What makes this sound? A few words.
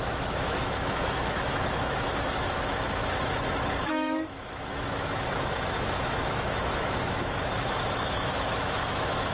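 diesel engine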